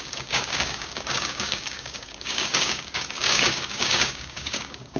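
Plastic mailer bag rustling and crinkling as it is torn open and handled and a boxed iPad is pulled out. Near the end, a woman's voice gives a loud, drawn-out excited sound that wavers up and down in pitch.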